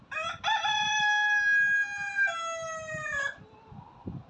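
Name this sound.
rooster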